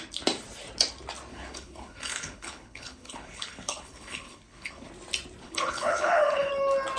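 Wet chewing and mouth smacks of someone eating tough, spicy buffalo meat, heard as many short clicks. About five and a half seconds in, a drawn-out high-pitched call begins, its pitch slowly falling, and lasts almost to the end.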